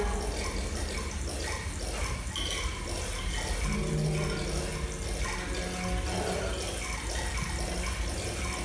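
Water-like trickling and gurgling with scattered brief tones over a steady low rumble, a little louder in the first half-second.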